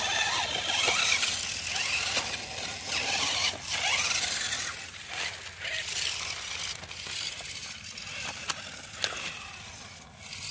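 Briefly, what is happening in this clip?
Toy RC rock-crawler trucks' small electric motors and gearboxes whining, the pitch rising and falling over and over as they are driven on and off the throttle.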